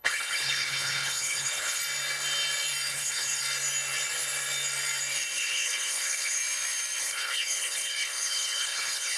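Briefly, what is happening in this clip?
Cordless circular saw cutting through a polycarbonate greenhouse panel.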